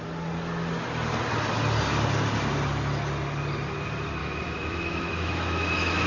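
A road vehicle's engine running with a steady hum that shifts in pitch, growing louder.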